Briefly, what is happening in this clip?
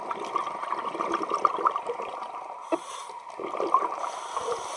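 Scuba regulator breathing underwater: hissing inhalations alternating with bursts of exhaled bubbles.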